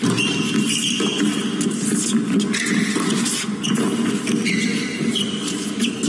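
Tennis rally on a hard court: racket strikes on the ball and several short, high sneaker squeaks as the players move.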